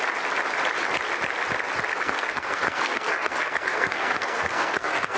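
A large crowd applauding, many hands clapping steadily.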